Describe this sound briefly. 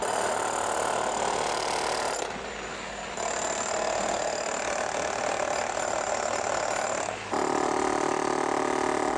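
Electric demolition hammer with a chisel bit hammering into a concrete foundation wall, chipping out the concrete.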